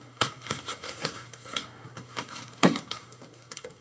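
A taped cardboard shipping box being opened by hand: the flaps are pulled apart and folded back with a run of sharp cardboard snaps, creaks and scrapes, the loudest snap a little past two and a half seconds in.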